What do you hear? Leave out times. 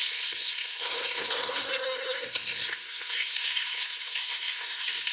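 Small red sausages sizzling in hot oil in a wok, a steady frying hiss while they are stirred.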